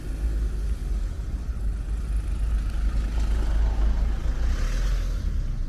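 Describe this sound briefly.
Street traffic: a steady low rumble of vehicles.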